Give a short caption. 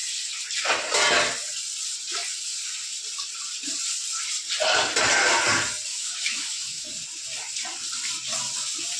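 Tap water running steadily into a kitchen sink while dishes are washed by hand.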